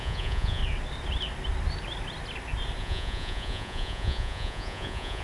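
Birds chirping, many short quick calls, over a steady low rumble of wind and rolling from a bicycle moving along a sandy road.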